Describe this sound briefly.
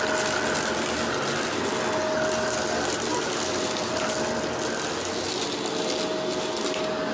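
Vacuum cleaner with a brushroll running over a rug.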